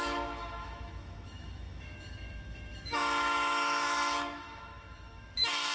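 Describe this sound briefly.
Norfolk Southern freight train's air horn sounding the grade-crossing signal of four blasts, roughly long, long, short, long.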